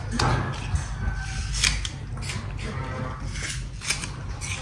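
Baby monkey eating apple: irregular crisp crunching and chewing clicks, several a second.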